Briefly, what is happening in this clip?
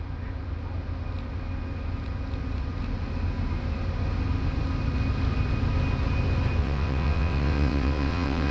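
Diesel-hauled freight train approaching and passing.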